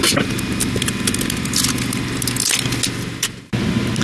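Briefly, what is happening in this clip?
Copper circuit board being pried and peeled off double-sided sticky tape on a CNC bed: irregular crackling, ticking and tearing clicks as the tape lets go, over a faint steady hum.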